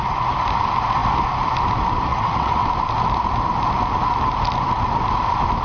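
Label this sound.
bicycle riding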